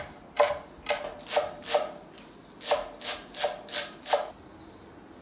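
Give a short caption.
Knife chopping on a cutting board.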